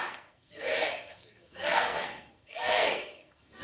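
Studio audience shouting numbers in unison, counting up together with one loud group shout about every second.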